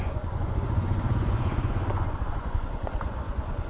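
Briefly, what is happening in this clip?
Royal Enfield Himalayan 411's single-cylinder engine running steadily under an off-road ride.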